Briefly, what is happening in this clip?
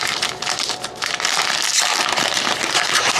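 Foil wrapper of an Upper Deck SP Authentic hockey card pack crinkling as it is snipped open with scissors and pulled apart.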